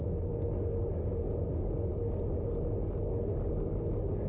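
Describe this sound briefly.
Steady wind rush over the camera microphone mixed with tyre-on-asphalt noise from a road bike rolling at speed, with a constant hum and a few faint ticks.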